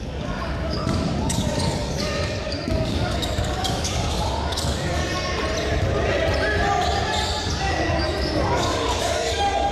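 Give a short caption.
Indistinct voices and a basketball bouncing on a hardwood gym floor, echoing in a large hall.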